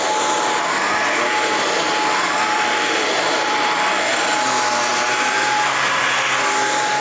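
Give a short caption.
Shark Stratos corded stick vacuum running as a handheld with its motorized hand tool on carpet: a steady high motor whine over rushing suction noise. The motor starts to spin down.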